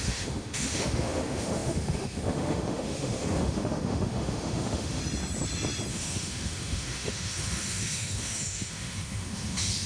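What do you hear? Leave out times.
Double-stack intermodal well cars of a freight train rolling past close by: a steady rumble of steel wheels on rail, with thin high wheel squeals that come and go and a few sharp knocks.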